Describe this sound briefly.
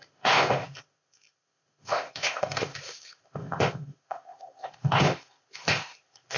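Metal trading-card tin and its lid handled on a glass counter: irregular clanks, taps and scrapes as the lid comes off and the cardboard box inside is slid out.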